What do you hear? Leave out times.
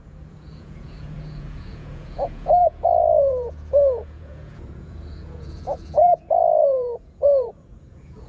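Spotted dove cooing.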